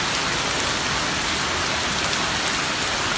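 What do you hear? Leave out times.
Heavy typhoon rain pouring down as a steady hiss of rain on surfaces.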